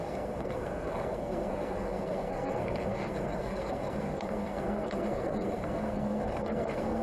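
Mountain bike riding on asphalt: a steady rushing roll of knobby tyres with a low hum that rises a little and grows louder in the second half, and a couple of sharp clicks in the middle.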